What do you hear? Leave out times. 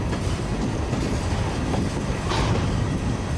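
Freight train of covered hopper cars rolling past.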